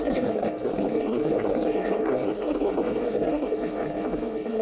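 Potter's wheel running with a steady hum while wet hands shape a clay tea bowl on it, the wet clay and slip rubbing under the fingers.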